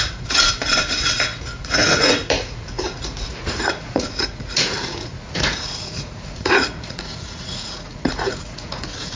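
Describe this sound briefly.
A knife blade scraping a crust of coarse salt off a slab of beef ribs on a metal table, in irregular scrapes and clicks.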